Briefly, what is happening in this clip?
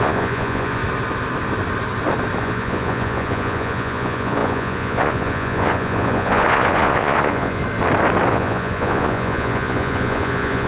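Snowmobile engine running steadily under way.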